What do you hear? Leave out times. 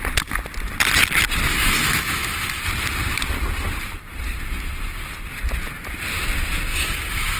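A downhill rider sliding over snow: a continuous scraping hiss of edges on the packed snow, swelling and easing with the turns, with wind buffeting the action-camera microphone.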